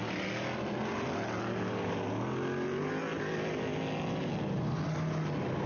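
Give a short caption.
Engines of several Ultra4 off-road race buggies running hard as they race past in a pack. Their pitches rise and fall as the drivers work the throttle, over a constant rush of noise.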